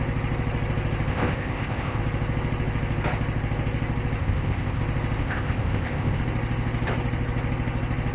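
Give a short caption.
Huayee SHY360 mini skid steer's engine running steadily.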